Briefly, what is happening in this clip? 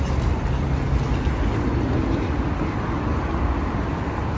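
Steady city street background with a low rumble of traffic, even throughout.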